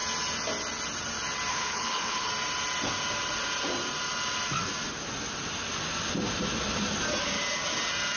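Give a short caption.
Baker resaw bandsaw line running: a steady hiss-like machinery din from the saw, hydraulics and conveyors, with a faint steady whine and scattered knocks as cants move on the conveyors.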